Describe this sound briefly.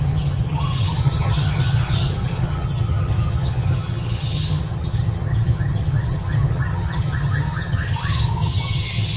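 Outdoor ambience of steadily buzzing insects with scattered short chirping calls over a low rumble. A few sharper high chirps stand out.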